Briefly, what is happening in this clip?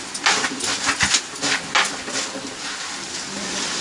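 Nettle leaves being tipped from a plastic bucket into a metal pot.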